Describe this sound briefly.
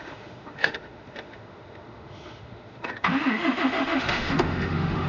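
Diesel pickup truck engine started cold, with fresh batteries, in sub-freezing weather.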